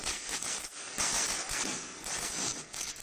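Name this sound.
firecrackers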